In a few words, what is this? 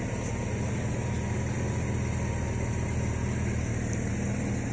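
car engine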